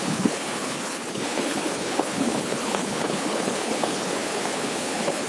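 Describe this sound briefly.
Steady rain pattering on an umbrella.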